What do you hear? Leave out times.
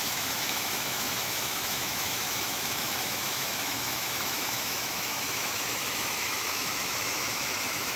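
Rushing water of a mountain spring, a steady even rush.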